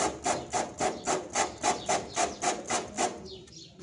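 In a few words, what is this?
spray bottle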